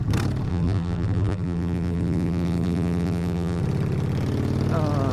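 Motorcycle engine running at a steady speed, with a sharp click about half a second in.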